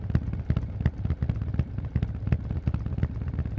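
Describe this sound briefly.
Harley-Davidson Forty-Eight's air-cooled V-twin running through Vance & Hines aftermarket exhausts, a steady stream of low, rapid exhaust pulses with no big rise or fall in revs.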